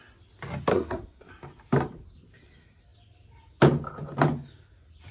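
Hollow knocks and thumps of a cut-open plastic motor-oil jug being handled and set down on a table, the loudest two close together near the end.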